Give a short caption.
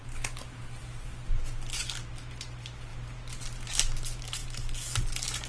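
A foil trading-card pack wrapper being torn open and crinkled by hand, in scattered crackles.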